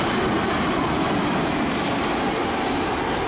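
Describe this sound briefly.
Boeing 737-900ER's CFM56-7B jet engines running at low approach power as the airliner flares and lands: a loud, steady jet rush.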